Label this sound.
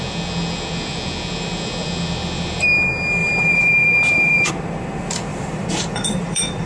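test instrument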